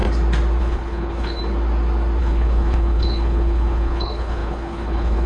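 Circulator fan's control panel beeping: three short high beeps as its buttons are pressed to switch it on and set it, with a few light handling clicks, over a steady low hum.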